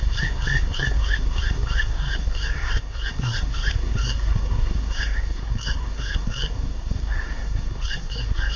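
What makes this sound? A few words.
bird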